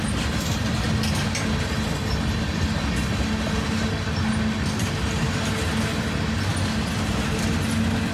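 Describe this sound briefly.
Freight cars rolling past close by.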